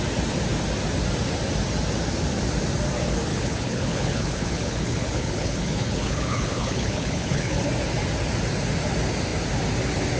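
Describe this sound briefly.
Steady rush of running water from water-park slides.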